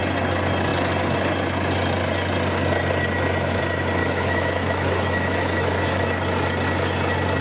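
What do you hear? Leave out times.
Truck-mounted borewell drilling rig running hard while drilling with compressed air: a steady, loud din of its engine, air compressor and down-the-hole hammer, with air blasting rock dust up out of the borehole and a steady high whine throughout.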